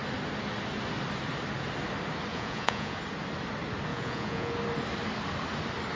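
Steady highway traffic noise, with a single sharp click about two and a half seconds in.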